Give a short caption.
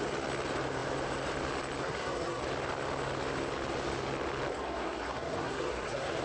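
Loud, steady engine drone of a moving vehicle, with a constant low hum and a thin high whine.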